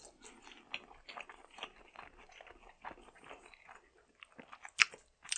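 Close-miked chewing of a bite of glazed eel nigiri: soft, wet mouth sounds in a quick, irregular patter, with one sharper click about four and a half seconds in.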